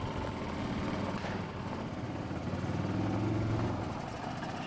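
Golf cart engine running as the cart drives along a dirt track, growing a little louder about three seconds in.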